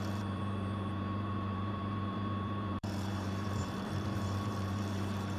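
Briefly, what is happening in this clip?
Steady machine hum from a Radiometer ABL80 FLEX blood gas analyzer pumping solution through a newly installed sensor cassette during sensor initialization.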